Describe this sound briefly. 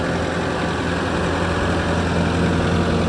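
Bobcat T450 compact track loader's 61.1 hp Tier 4 diesel engine running steadily at idle.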